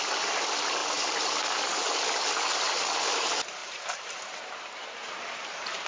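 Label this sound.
sizzling meat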